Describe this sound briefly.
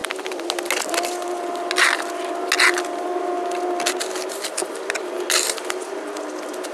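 Snow shovel with a blue plastic blade scraping and pushing snow across an asphalt driveway.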